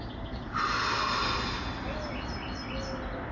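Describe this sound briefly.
A woman's slow breathing during a paced 10-5-10 breathing exercise.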